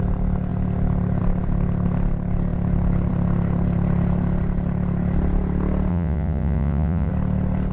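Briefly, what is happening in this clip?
Yamaha XSR155's 155 cc single-cylinder engine and exhaust running at a steady cruise, heard from the rider's helmet.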